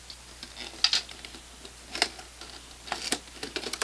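Cardboard packaging of a Pokémon card box being handled and opened: a string of irregular light clicks and rustles.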